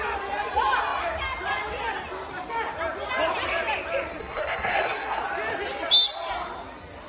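Many overlapping voices calling out in a large, echoing sports hall. A short, sharp high-pitched sound cuts through about five and a half seconds in, after which the voices are quieter.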